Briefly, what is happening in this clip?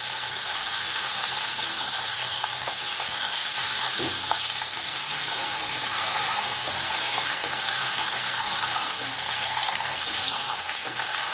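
Pieces of pointed gourd (patol) sizzling as they are dropped into hot oil in an aluminium kadai.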